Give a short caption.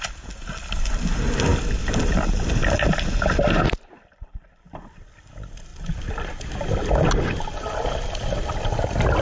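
Water sloshing and gurgling around an action camera as it moves underwater and at the surface.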